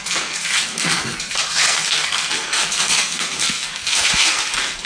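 Crackly rustling and small clicks of hand handling as an Allen key is worked in the grub screw of a chrome toilet roll holder to loosen it, with a soft knock near the end.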